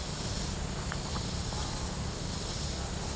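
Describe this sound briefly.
Footsteps on a leaf-strewn dirt forest trail.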